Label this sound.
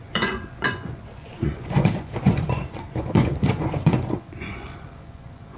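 shop press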